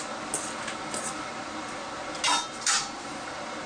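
Diced onions tipped from a stainless steel bowl into a stainless pot of stew, with a few faint clicks, then two sharp metal clinks of the kitchenware about half a second apart, over a steady hiss.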